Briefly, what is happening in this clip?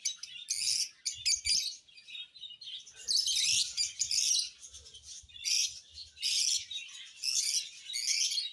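A flock of lovebirds chirping: dense, high-pitched chattering of short shrill calls in rapid bursts.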